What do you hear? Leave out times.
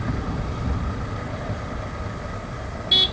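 Suzuki Gixxer motorcycle's single-cylinder engine running steadily on the move, mixed with wind and road noise.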